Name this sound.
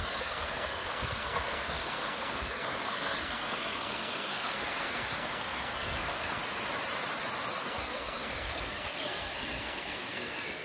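waterfall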